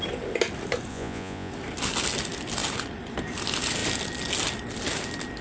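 A couple of light clicks, then two bursts of crinkling and crunching handling noise from food prep at a sandwich maker. A steady low hum sets in near the end.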